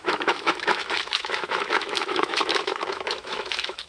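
Kitchen scraps, walnut shells among them, tipped and shaken out of a plastic compost caddy onto a compost heap: a dense crackling rattle that stops about four seconds in.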